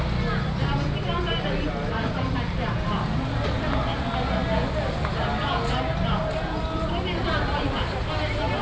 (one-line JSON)
{"title": "Zhongshan Rd., Dalin Township - vendors peddling", "date": "2018-02-15 10:27:00", "description": "vendors peddling, Market selling sound, lunar New Year, traffic sound\nBinaural recordings, Sony PCM D100+ Soundman OKM II", "latitude": "23.60", "longitude": "120.46", "altitude": "37", "timezone": "Asia/Taipei"}